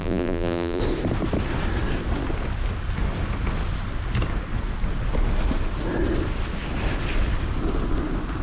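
Footsteps and rustling in dry leaf litter on a forest floor, with a sharp click about four seconds in.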